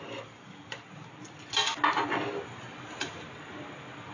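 Wooden spatula scraping and knocking against a pressure cooker pan as dry-roasted cardamom pods are pushed out onto a steel plate, with a louder clatter a little past one and a half seconds in.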